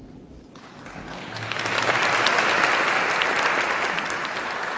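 Audience applauding: the clapping starts about half a second in, builds quickly, then slowly fades.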